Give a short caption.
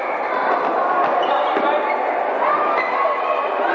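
Basketball being dribbled and bounced on a gym floor during a game, over a steady layer of overlapping voices from players and spectators.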